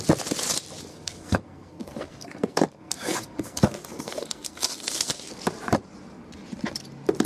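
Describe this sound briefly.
Plastic shrink wrap on trading-card boxes crinkling and tearing as it is pulled off, with many sharp clicks and knocks of the boxes being handled and set down on a tabletop.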